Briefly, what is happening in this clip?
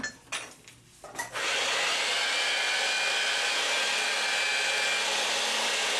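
A few metal clanks and knocks as black pipe is handled in the chuck of a power pipe-threading machine.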